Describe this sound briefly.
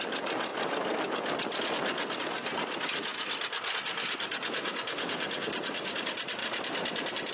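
Two-cylinder John Deere tractor engine running steadily under load while pulling a plow, with an even, rapid beat.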